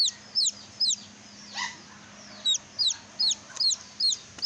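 Young domestic chick peeping: loud, high peeps that fall in pitch, about two or three a second, with a break of about a second and a half before another run of peeps.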